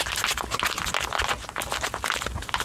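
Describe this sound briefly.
Plastic spout pouch of spicy sauce crinkling and crackling as it is handled and squeezed out.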